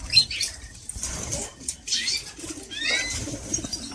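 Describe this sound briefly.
A room of caged canaries chirping: many short, high, sweeping call notes scattered throughout, with wings flapping and rustling as birds flit about their wire cages.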